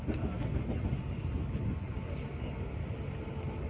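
Shizuoka Railway 1000 series electric train running, heard from inside the car: a steady rumble of wheels on rail with a few short clicks. A faint thin whine comes in near the end.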